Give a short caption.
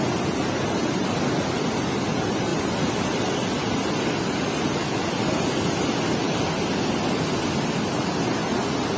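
Muddy floodwater pouring through the open sluice gates of a river barrage and churning in the basin below: a steady, loud rush of water.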